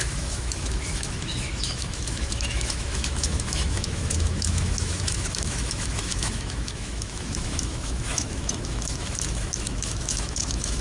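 Small dog digging in garden soil with its front paws: an irregular run of quick scratching and scraping of claws in dirt, busiest toward the end, over a low steady rumble.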